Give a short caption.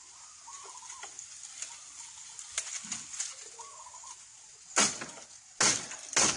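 Dry bamboo twigs and branches cracking and snapping as they are broken off by hand.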